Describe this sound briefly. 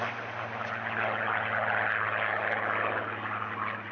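Supermarine Spitfire's V12 piston engine on a display pass.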